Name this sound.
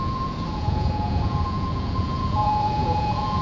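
siren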